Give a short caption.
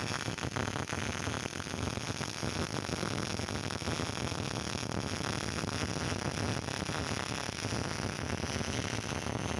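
MIG welding arc crackling steadily as a bead is run on steel tube.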